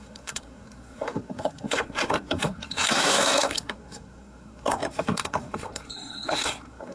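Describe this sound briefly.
Cordless drill with a nut-driver socket spinning out quarter-inch hex-head screws in short runs.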